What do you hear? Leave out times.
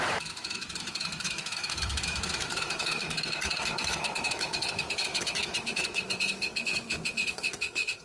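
16mm Association Victory live steam locomotive on 32 mm garden track running with its train of wagons.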